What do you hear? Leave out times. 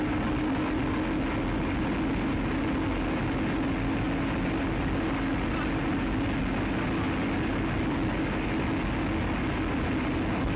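Steady in-car drone of a car's engine and tyres on the highway, picked up by a dashcam, with a constant low hum under an even rushing noise.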